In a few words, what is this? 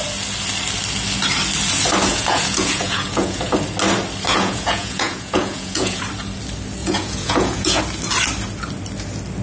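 frying pan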